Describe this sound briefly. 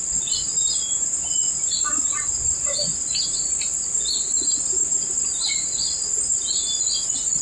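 Steady, high-pitched drone of insects in riverside vegetation.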